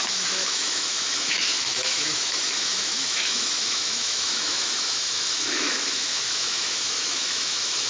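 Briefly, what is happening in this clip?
Footsteps through leaf litter and brush.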